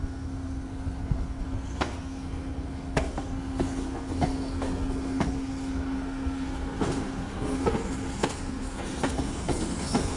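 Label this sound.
passenger train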